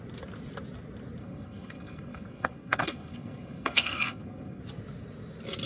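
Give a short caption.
Tableware being handled at a camping table: scattered light clicks and scrapes of a small spoon, tubs and cups.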